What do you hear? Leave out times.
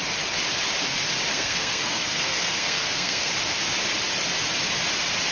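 Waterfall heard close up: falling water making a steady, unbroken hiss, strongest in the high range.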